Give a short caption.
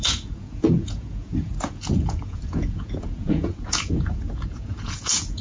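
Close-up eating sounds of roasted chicken and fried potatoes: chewing and biting with irregular sharp crunches and mouth clicks.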